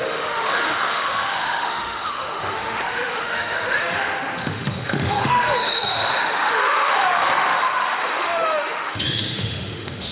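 Live game sound in a gymnasium: many spectators' voices and shouts echoing in the hall, with a basketball bouncing on the hardwood court.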